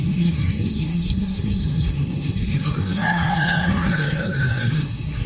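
A rooster crowing once, starting about two and a half seconds in and lasting about two seconds.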